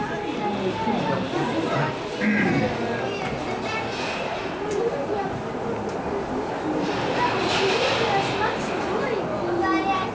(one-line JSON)
{"title": "Le Tréport, France - Le Tréport funicular", "date": "2017-11-03 15:00:00", "description": "Using the funicular located in the city called Le Tréport. Its a huge funicular using small funny cabins. Everything is free, you can use it as a lift and theres a great view. During this recording, people wait and gradually, we embark in the funicular.", "latitude": "50.06", "longitude": "1.37", "altitude": "25", "timezone": "Europe/Paris"}